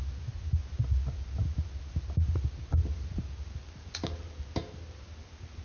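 Handling noise: scattered soft knocks and clicks over a low rumble as the camera is moved and repositioned, dying down near the end.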